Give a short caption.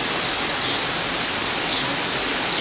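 Steady rushing background noise of an animal house.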